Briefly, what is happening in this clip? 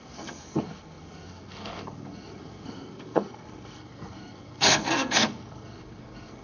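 Scattered knocks and taps.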